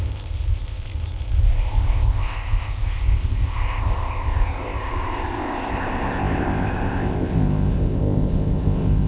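E-flite Carbon-Z T-28 Trojan radio-controlled model plane flying past overhead, its whine dropping in pitch as it passes. Low wind rumble on the microphone grows louder in the second half.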